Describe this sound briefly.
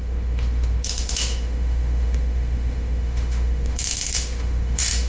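Hand socket ratchet clicking in four short bursts as a bolt at the banjo fitting of the Vincent V-twin's rocker oil feed pipe is turned.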